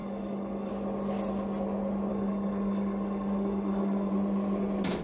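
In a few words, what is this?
welder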